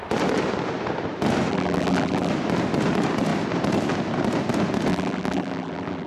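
Fireworks display: one shell bursts about a third of half a second in and another about a second in, followed by dense crackling from the bursting stars that slowly fades toward the end.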